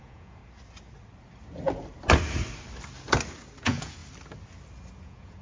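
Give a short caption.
Car doors on a 1983 BMW 733i sedan being handled.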